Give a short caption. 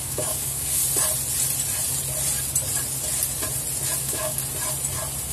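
Wooden spatula stirring and scraping chopped ginger, green chilli and ground spices sizzling in oil in a nonstick frying pan, with a steady frying hiss and irregular light knocks of the spatula against the pan.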